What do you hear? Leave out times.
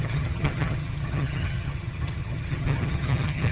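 Wind rumbling on the microphone: a steady low buffeting with a few faint taps.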